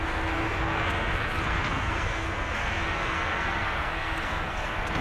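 Airbus A330-200 jet engines running at low taxi power: a steady, even hum with a faint low tone that fades in and out.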